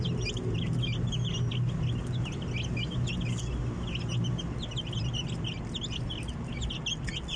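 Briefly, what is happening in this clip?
Aseel chicks peeping continuously in a dense, high-pitched chorus as they feed, with low clucking from the Aseel hen beneath it.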